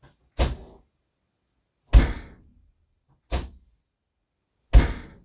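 Ford C-Max tailgate being opened and shut twice: four thuds, a lighter clunk as the latch releases, then a much louder slam, repeated.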